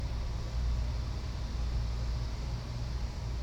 neoscenes: Fair sounds in the night